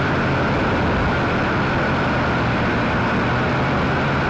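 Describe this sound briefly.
WLtoys V222 toy quadcopter's small electric motors and propellers heard close up through its own onboard camera: a steady high whine over loud rushing noise.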